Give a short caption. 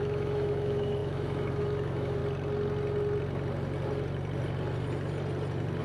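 Small vintage tractor's engine running steadily as the tractor drives across a grass paddock.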